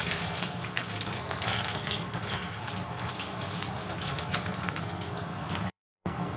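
Crinkling and crackling of cornstarch boxes being opened by hand: cardboard flaps pulled apart and the inner bags rustling as they are pulled out and handled. A brief total drop-out of sound comes about five and a half seconds in.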